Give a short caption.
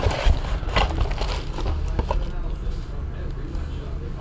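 Clear plastic shrink-wrap torn and crinkled off a trading-card box, with crackles and a few sharp clicks.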